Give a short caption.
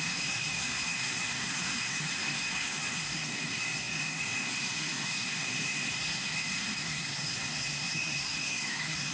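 Electric drive motors and gearing of a radio-controlled wheel loader running with a steady high whine over a low hum. The whine dips briefly in pitch several times as the loader drives and works its bucket.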